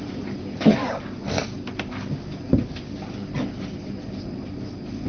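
Steady hum inside a Stockholm Metro C6 car standing in a tunnel, with a few irregular knocks and clicks over it, the loudest about a second in.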